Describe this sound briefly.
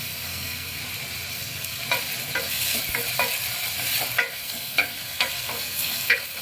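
Chopped onions and green chillies sizzling in hot oil in a stainless-steel pressure cooker, stirred with a wooden spoon that scrapes and knocks against the steel.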